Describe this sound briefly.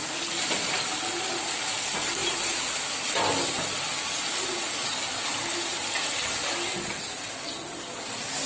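Tomato masala sizzling in oil in a steel frying pan as it is stirred with a wooden spoon.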